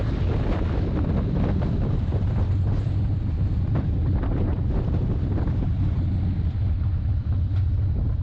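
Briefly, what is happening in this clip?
Motorcycle engine running at a steady low drone on the move.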